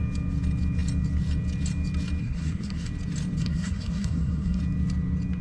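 Light clicks and scrapes of a compression tester's hose fitting being handled and threaded into a spark plug hole, over a steady background hum.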